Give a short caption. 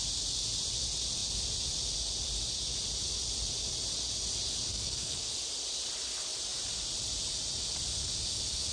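Steady high-pitched insect chorus, an even hiss with no breaks, over a faint low rumble.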